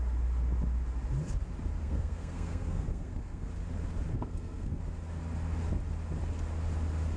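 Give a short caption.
BMW M3 driving along, heard from inside the cabin: a steady low engine and road drone.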